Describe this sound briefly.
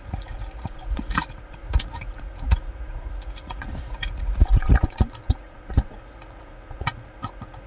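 Water sloshing and dripping around a handheld underwater camera housing moving at the river's surface.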